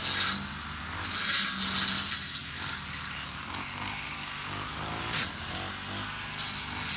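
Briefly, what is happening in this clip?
Honda UMK450T brush cutter's GX50 four-stroke engine running at cutting speed while its blade slashes through tall grass and weeds. Brief irregular cracks and swishes of stems being struck sound over the steady engine note.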